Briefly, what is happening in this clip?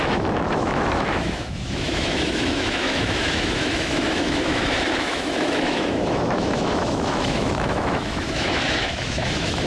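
Wind rushing over the camera microphone and a snowboard's base and edges scraping across groomed snow while riding downhill.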